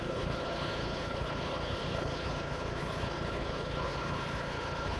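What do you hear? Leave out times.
Pressure washer running steadily.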